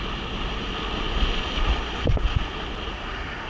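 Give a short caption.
Wind rushing over the microphone as a fat bike rolls along a paved road.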